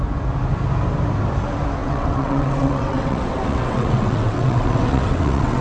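Street traffic: a motor vehicle's engine running on the road, a steady low rumble that gets a little louder through the middle.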